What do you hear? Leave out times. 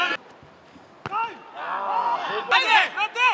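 Footballers shouting to each other during a training game, in several loud bursts, with the sharp thuds of a football being kicked and passed scattered between them.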